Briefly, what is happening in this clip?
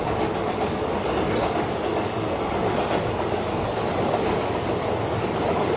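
Diesel-hauled freight train of container wagons crossing a steel girder bridge: a steady rumble with wheels clacking over the rail joints.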